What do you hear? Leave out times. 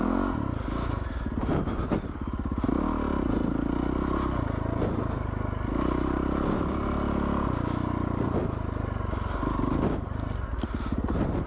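Yamaha WR450 dirt bike's single-cylinder four-stroke engine running off-road, its note rising and falling over and over as the throttle is worked. Occasional clatters and scrapes are mixed in.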